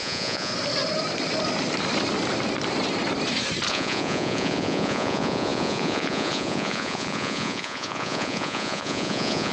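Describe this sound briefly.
Mountain bike descending a dirt trail at speed: tyres rolling over dirt, the bike rattling over rough ground, and wind on the microphone.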